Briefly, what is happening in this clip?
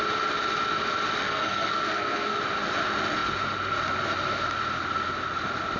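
Yamaha FZ-09 motorcycle's three-cylinder engine under way with wind rushing over the microphone.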